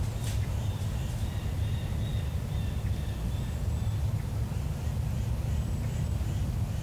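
Steady low rumble in the woods, with a bird calling in a run of short high notes from about half a second in.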